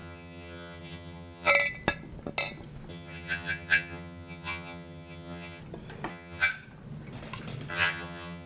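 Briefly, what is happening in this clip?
Dishes and utensils clinking and knocking as food is handled: a run of sharp clinks.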